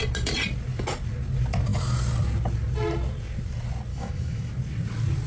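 An empty clay pan being handled and wiped: a few light knocks and scrapes in the first second, then a faint low steady hum.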